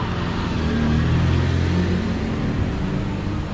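A car driving past close by, its engine and tyres swelling to their loudest about a second in, then easing off.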